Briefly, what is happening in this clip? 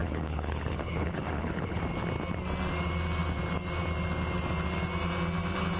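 A multirotor drone's electric motors and propellers make a loud, steady whine and buzz, heard close up through the camera mounted on the drone.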